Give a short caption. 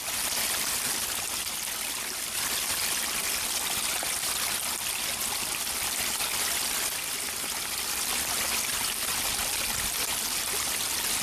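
Small stream running over a little cascade.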